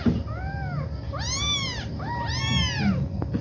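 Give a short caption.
Kittens mewing, a run of about six short, high-pitched meows, each rising and falling in pitch, two of them overlapping at different pitches.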